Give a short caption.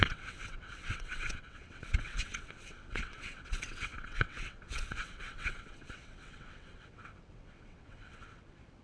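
Scraping and rubbing of a cat-mounted GoPro against the cat's fur and harness as the cat moves, with irregular sharp knocks.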